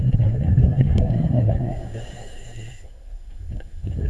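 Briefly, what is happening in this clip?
Scuba diver breathing underwater through a regulator: slow, regular breaths, about eight in all, each with a hiss and a loud rumble of exhaled bubbles.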